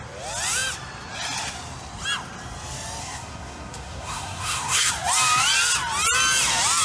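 FPV racing quadcopter on 6S with Cannonball 2406 2020kv motors flying: the motors' high whine sweeps up and down in pitch again and again as the throttle is punched and eased. It is loudest from about four and a half seconds in and again near the end.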